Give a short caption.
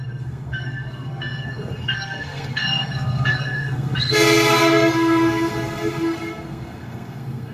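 Metrolink MP36 diesel locomotive running past close by, its engine a steady low drone, with its horn sounding loudly.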